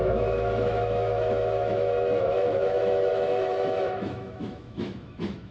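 Steam locomotive chime whistle blowing one long chord of several tones over a low rumble, cutting off about three and a half seconds in. It is followed by a few separate puffs that fit a locomotive's exhaust.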